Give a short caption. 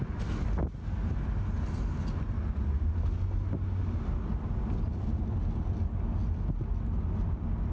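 A car driving along a road, heard from inside the cabin: steady engine and road noise.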